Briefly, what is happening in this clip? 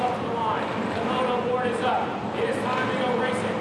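Indistinct voices over racetrack crowd noise, with flat-track racing motorcycles running.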